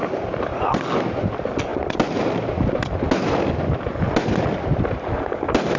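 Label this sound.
fireworks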